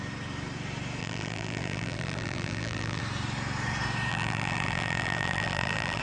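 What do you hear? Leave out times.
1969 Ford 140 garden tractor's engine running steadily under load, with the mower deck's blades shredding dry leaves in a continuous rushing hiss.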